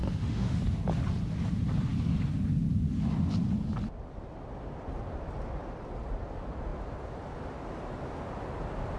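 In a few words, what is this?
wind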